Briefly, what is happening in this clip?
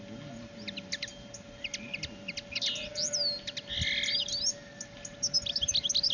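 Small songbirds chirping and calling in quick, high, squeaky notes.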